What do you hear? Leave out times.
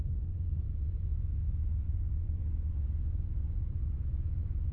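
A car engine idling steadily close by: a constant low rumble that does not rise or fall.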